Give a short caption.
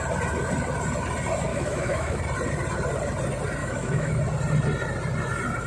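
Mini combine harvester on a John Deere 5045D tractor, its three-cylinder diesel engine and threshing machinery running steadily while cutting standing wheat.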